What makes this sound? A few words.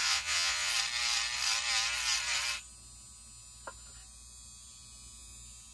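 rotary tool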